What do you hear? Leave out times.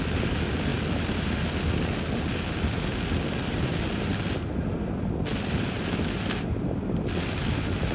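Heavy rain drumming on a moving car's roof and windshield, together with the hiss of tyres on the flooded road, heard from inside the car. The sound is a loud, steady rush.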